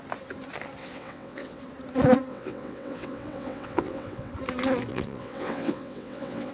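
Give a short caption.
Honeybees buzzing around an opened hive: a steady hum.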